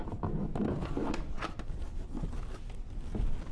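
A 3D-printed plastic kneeboard being handled as its elastic bands are pulled off, with rubbing and scraping and a few sharp plastic clacks between one and two seconds in.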